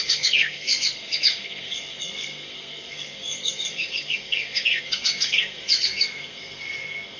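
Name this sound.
honeyeater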